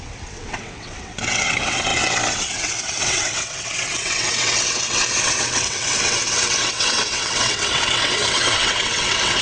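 Electric arc welding along a steel keel shoe: the arc strikes about a second in, then crackles and sizzles steadily over a faint low hum.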